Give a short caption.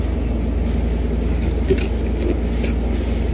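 Dishes and cutlery clinking now and then over a steady low background hum.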